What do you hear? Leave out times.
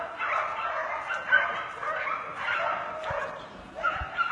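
A pack of hunting dogs barking continuously, with many barks overlapping.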